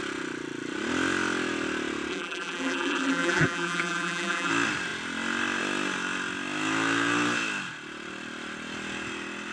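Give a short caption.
Dirt bike engine pulling along a rough trail, revving up and easing off over and over as the throttle is worked.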